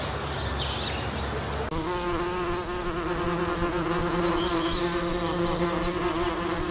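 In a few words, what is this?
insect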